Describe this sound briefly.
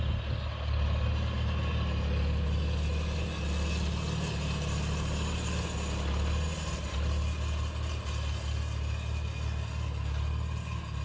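Vintage Farmall tractor's engine running steadily as the tractor is driven past and away.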